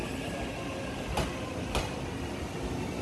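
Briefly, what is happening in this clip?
Izukyu 2100 series 'Resort 21' electric train running past along the platform.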